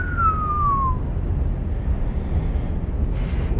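Lorry cab interior noise: the steady low drone of the engine and tyres while driving at road speed. Just after the start a single thin tone slides down in pitch over about a second.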